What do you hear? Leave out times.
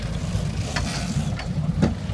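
Sport-fishing boat's engine running steadily with a low rumble, with a couple of sharp clicks.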